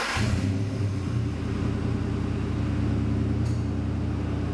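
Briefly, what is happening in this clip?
2006 Ford F-150's 4.6L V8 running through a Magnaflow cat-back exhaust.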